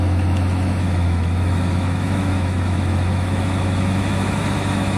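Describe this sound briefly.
JCB wheel loader's diesel engine running steadily as the machine levels gravel, a continuous low engine note.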